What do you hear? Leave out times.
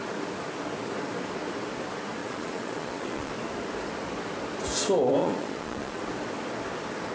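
A steady, even hiss of background noise.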